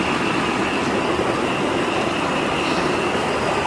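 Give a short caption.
Steady rush of flowing stream water with a constant high thin tone above it and a few faint ticks.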